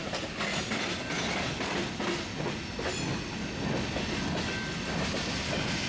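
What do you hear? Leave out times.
Covered steel coil cars of a CSX mixed freight train rolling past at close range, with a steady noise and many short clacks of the wheels on the rails.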